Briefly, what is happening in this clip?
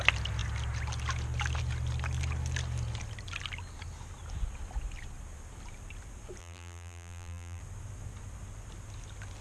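Water sloshing and splashing as a plastic gold pan is swirled and dipped in a tub of water, washing paydirt down to a concentrate.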